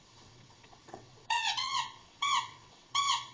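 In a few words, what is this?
squeaky toy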